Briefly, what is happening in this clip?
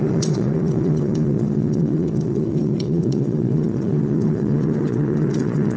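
Blizzard wind rushing steadily.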